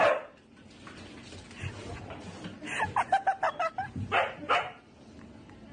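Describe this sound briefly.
A husky barking and yelping in short bursts.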